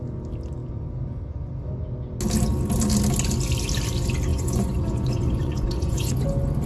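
Water being poured off a bowl of soaked dried gondre (Korean thistle greens) into a stainless steel sink, a steady splashing pour that starts suddenly a couple of seconds in. Before it, wet greens are handled in the bowl.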